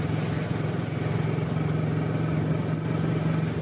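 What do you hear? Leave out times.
Town street traffic: a steady engine drone.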